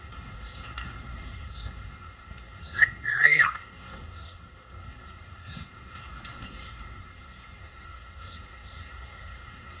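Pet parrot gives one brief squawk about three seconds in: a short note, then a longer call that rises and then drops sharply in pitch. Faint scattered clicks sound on either side of it.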